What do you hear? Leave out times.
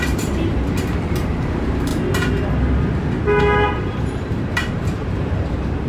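Street traffic with a steady rumble and many short vehicle horn toots.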